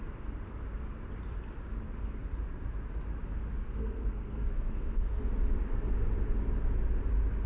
Binckhorst Uranusstraat
parabolic mic under bridge
The Hague, The Netherlands